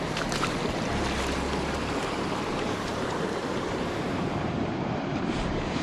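Steady rush of a fast-flowing creek over rocks, with a few short clicks near the start and a brief low wind rumble on the microphone about one and a half seconds in.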